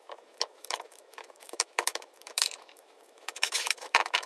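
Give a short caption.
Kitchen knife trimming and halving Brussels sprouts on a wooden cutting board.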